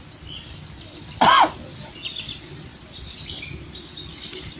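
One short, loud cough about one and a half seconds in, over faint bird chirps.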